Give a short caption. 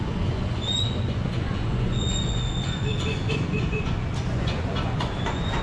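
Riding a bicycle along a road: a steady low rumble of wind and road noise on the microphone.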